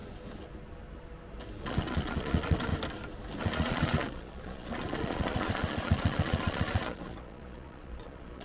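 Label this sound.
sewing machine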